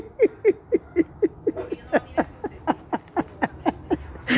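A man laughing hard: a long unbroken run of short 'ha' pulses, about four or five a second, each dropping in pitch.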